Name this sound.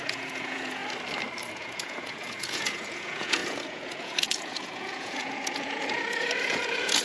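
RC crawler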